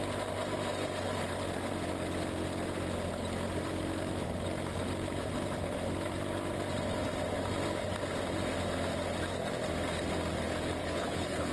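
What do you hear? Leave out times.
Junior sprint car engine running continuously, heard close up from a camera mounted on the car, its pitch rising and falling slowly as the throttle is worked around the dirt oval.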